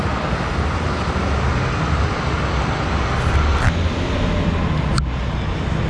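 Steady low rumble of city street traffic, with two short sharp clicks, one about four seconds in and another about a second later.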